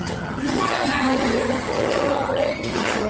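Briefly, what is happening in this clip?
Children's muffled voices and mouth sounds while biting and sucking soft jelly candies, with many small wet clicks.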